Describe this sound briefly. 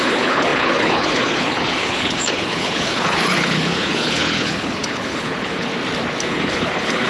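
Wind rushing over the microphone of a camera riding on a moving bicycle, with the engines of passing motor traffic mixed in.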